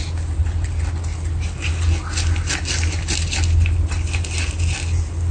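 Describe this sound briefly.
A dwarf hamster nibbling a piece of cucumber, making faint, irregular small crunching clicks over a steady low hum.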